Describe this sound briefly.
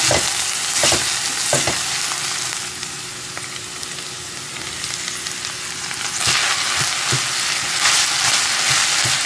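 Chicken sizzling in hot oil in a frying pan, the hiss dipping and swelling as it is turned and stirred.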